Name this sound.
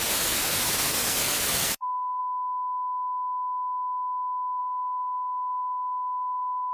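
test tone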